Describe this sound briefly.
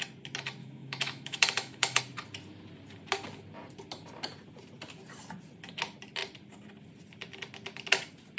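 Irregular light clicks and taps of a screwdriver and engine parts being handled while refitting the air intake in a car's engine bay.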